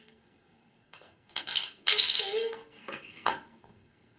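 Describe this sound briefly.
Small plastic toy pieces clicking and clattering as they are handled: a few light clicks.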